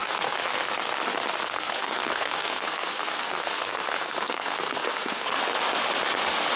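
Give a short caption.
Steady rain falling through the forest, a dense hiss full of pattering drops.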